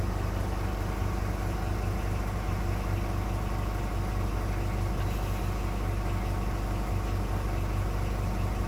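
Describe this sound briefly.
Small boat's motor running steadily at low, idling-range speed, a constant low hum with a droning pitch that does not change.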